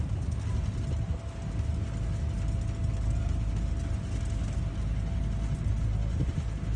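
A river tour boat's motor running steadily: a continuous low rumble, with a faint steady high tone from about half a second in until near the end.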